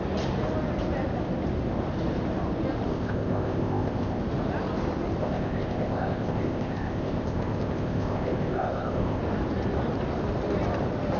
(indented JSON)
{
  "title": "Sentrum, Oslo [hatoriyumi] - Stazione C.le, passi e voci di viaggiatori",
  "date": "2012-04-24 14:07:00",
  "description": "Stazione C.le, passi e voci di viaggiatori",
  "latitude": "59.91",
  "longitude": "10.75",
  "altitude": "18",
  "timezone": "Europe/Oslo"
}